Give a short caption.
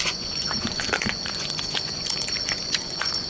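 Cats chewing chicken treats: scattered small clicks and crunches at an irregular pace, with a steady high-pitched whine behind them.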